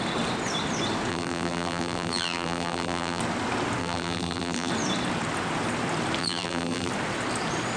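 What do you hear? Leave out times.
Steady rain falling.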